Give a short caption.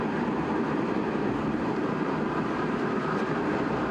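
Steady running noise of a train coach pulled by steam locomotive C58 239, heard from inside the carriage: a continuous rumble and rattle of wheels on track.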